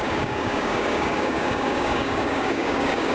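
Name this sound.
train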